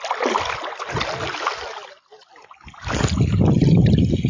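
Water splashing and sloshing as a man moves through chest-deep water and hauls a collapsible ring-net fish trap for about two seconds. After a short pause about two and a half seconds in, there is a louder, low rumbling of churning water and water running off the net as it is lifted, with wind buffeting the microphone.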